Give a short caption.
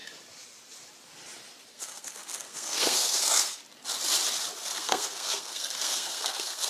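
Plastic bag wrapping crinkling and rustling as it is pulled off a small plastic turtle tank.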